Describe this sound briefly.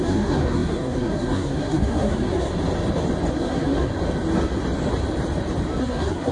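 Freight cars of a passing BNSF train (covered hoppers, boxcars and tank cars) rolling by at steady speed: a continuous rumble of steel wheels on rail, with a few faint clicks.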